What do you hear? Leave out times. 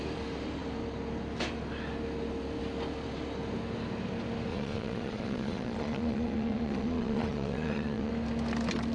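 Case TR320 compact track loader's diesel engine running steadily, heard from the operator's seat, with a few sharp clanks.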